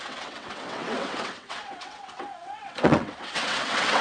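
A child's voice and the knocks and rattle of boxed toys and packaging being handled and set down, with a sharp knock about three seconds in and a louder one near the end.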